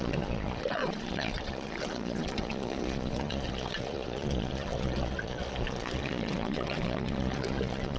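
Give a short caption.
Wind buffeting a body-worn camera microphone over shoreline surf, with a steady low hum underneath. Scattered footsteps and handling knocks on rock.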